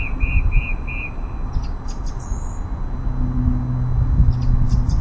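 A bird calling: four short, evenly spaced notes, then sharp high chirps twice, over a constant low rumble. A steady low hum comes in about halfway through.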